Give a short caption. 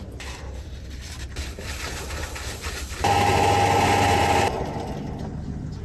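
Wood lathe running quietly with a bowl spinning.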